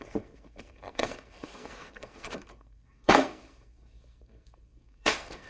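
Cardboard paint-set box being opened and its clear plastic packaging handled: light rustling and clicks, a short loud scrape a little past halfway, and another near the end.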